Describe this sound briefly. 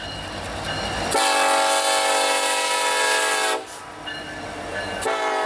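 Norfolk Southern freight locomotive sounding its air horn in a series of long blasts of several steady tones, about five in all, with shorter gaps between them.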